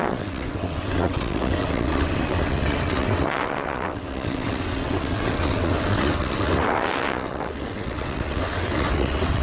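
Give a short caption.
Double-stack intermodal freight train's container well cars rolling past close by: a steady rumble and clatter of steel wheels on rail.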